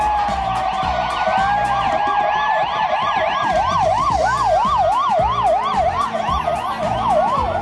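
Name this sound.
siren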